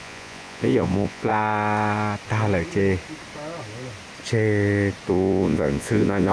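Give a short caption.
A man's voice speaking in short phrases, with a steady background hiss between them.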